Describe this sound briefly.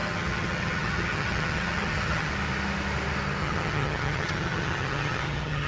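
John Deere crawler dozer's diesel engine running steadily while the machine moves earth.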